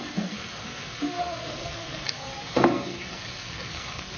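Mutton pieces sizzling steadily in hot oil in an aluminium pressure cooker, with a few short knocks and clinks, the loudest about three seconds in. Near the end, water is poured in from a cup.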